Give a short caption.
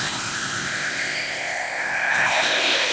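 Vacuum cleaner running steadily, air rushing through its corrugated hose and nozzle as it works a car's floor mat and carpet.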